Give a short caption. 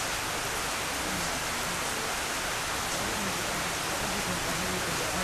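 Steady rain falling, an even constant hiss with no breaks.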